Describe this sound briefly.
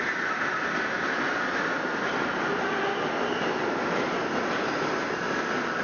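New York City subway train entering the station and running along the platform: a slowly falling electric whine over steady wheel-on-rail rumble and clatter.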